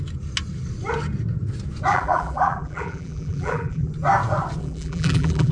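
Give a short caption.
A dog barking repeatedly in irregular bouts, single barks and quick runs of several.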